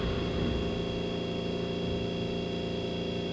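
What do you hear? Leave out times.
Keihan 3000 series electric train standing in a station, heard inside the car.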